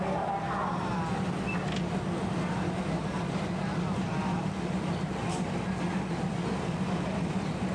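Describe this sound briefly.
A diesel train's engine running with a steady low hum while at a station platform, with people's voices faint in the background.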